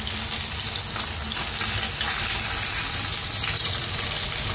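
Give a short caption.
Salmon pieces sizzling steadily in hot oil in a frying pan, with occasional light clicks of tongs turning them.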